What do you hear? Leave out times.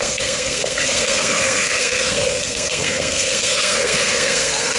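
Mutton frying in a clay cooking pot, a steady hiss that swells and eases as it is stirred with a wooden spatula, with occasional sharp clicks of the spatula against the pot.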